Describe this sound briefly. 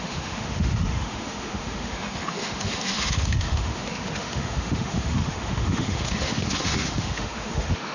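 Shallow spring-fed stream trickling over stones, a steady rush of running water.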